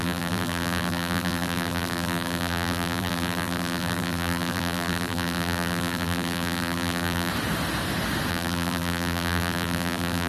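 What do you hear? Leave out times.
Rocky stream rushing and splashing over boulders in a steady wash of white water.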